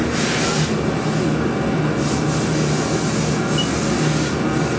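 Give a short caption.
Haas DS-30SSY CNC lathe running under power: a steady mechanical hum with a low drone and faint steady tones, with short swells of hiss now and then as the tool turret moves.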